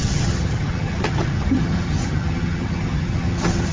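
Low, steady cabin rumble of a Tesla electric car moving slowly, heard from inside. There is a sharp click about a second in and a fainter one near the end, and a faint steady hum comes in from about halfway.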